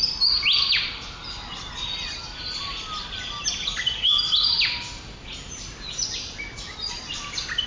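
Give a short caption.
Several wild Australian birds calling and singing over one another.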